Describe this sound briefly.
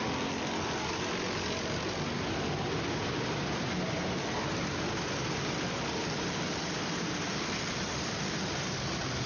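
Small race-car engines running at speed as a field of junior race cars laps an indoor oval, making a continuous engine drone that echoes around the arena.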